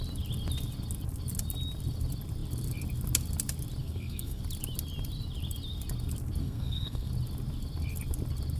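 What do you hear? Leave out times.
Wood campfire crackling and popping over a steady low rumble of burning, with a few sharper pops standing out. Insects chirp in short repeated calls in the background.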